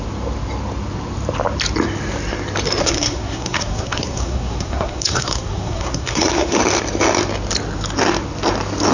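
Crunching and chewing of dry rye croutons, a few scattered crunches at first, then quick repeated crunchy bites from about six seconds in.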